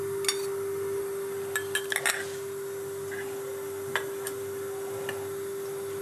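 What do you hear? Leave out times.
A steady low-pitched hum, with a few light metal clinks of a steel spoon against the kadai as refined oil is spooned into the hot pan.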